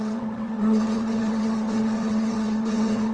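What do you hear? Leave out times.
Plus Mill S5 dental 5-axis milling machine's spindle running with a steady hum while its small end mill cuts abutments from a zirconia disc.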